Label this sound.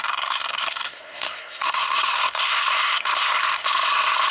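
file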